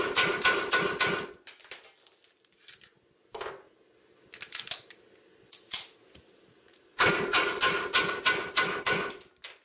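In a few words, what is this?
blank pistol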